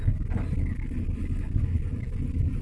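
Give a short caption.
Steady low rumble of tyres and engine heard from inside a car cruising on a highway.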